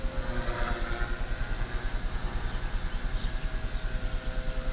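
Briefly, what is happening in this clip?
Blade 300X electric RC helicopter in flight, its motor and rotor giving a steady whine that holds one pitch.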